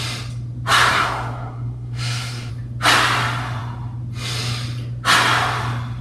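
A man's forceful breaths, three sharp rushes of air about two seconds apart, each trailing off, paced as he would breathe through pressing reps.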